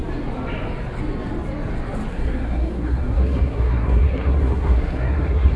East Nanjing Road Station - walking in the Station
walking in the Station, Transit station, The crowd, Binaural recording, Zoom H6+ Soundman OKM II